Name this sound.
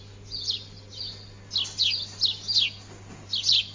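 bird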